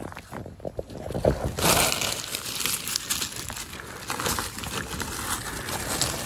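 Dry leaf litter and undergrowth rustling and crackling, with many small snaps. It is sparse at first and becomes a denser, louder rustle about one and a half seconds in.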